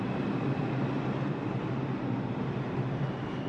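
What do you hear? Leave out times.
New York City subway train of R142 cars running through an underground station: a loud, steady rumble of wheels on rail and traction motors with a low hum.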